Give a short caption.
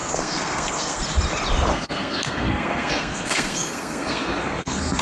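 Many birds chirping and calling in the background.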